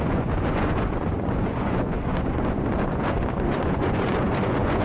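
Wind buffeting the microphone, a steady low rush, with footsteps swishing through dry pasture grass.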